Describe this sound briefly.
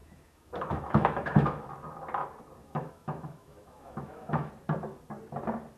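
Foosball game on a wooden-sided Mascher table.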